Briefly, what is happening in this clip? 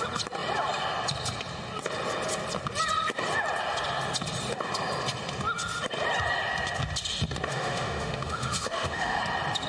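Tennis rally on an indoor hard court: sharp racquet strikes on the ball and short shoe squeaks over a steady arena background.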